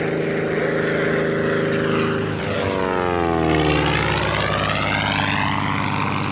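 Low-flying propeller airplane passing close by: its engine drone builds, is loudest about three and a half seconds in, and drops sharply in pitch as it goes past and away.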